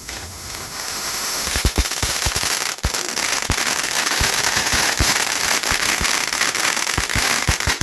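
Two World Class Fireball mini firework fountains spraying sparks with a building hiss. From about one and a half seconds in they crackle: a dense, irregular run of sharp pops over the hiss.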